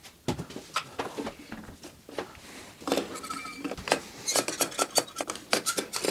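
Irregular small clicks, knocks and rubbing of plastic and metal parts as a desktop robot arm on its printed stand is handled and the stand's suction-pad base is pressed down onto a table, with a few brief squeaks in the second half.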